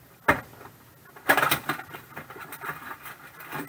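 Plastic wrap crinkling and tearing as a trading card blaster box is opened and its packs are pulled out. A sharp knock comes about half a second in, and a louder burst of crinkling comes about a second later.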